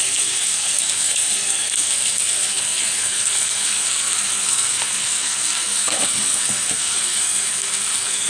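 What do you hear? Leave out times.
Half-fried sliced onions sizzling steadily in hot oil in a frying pan, with a few faint clicks along the way.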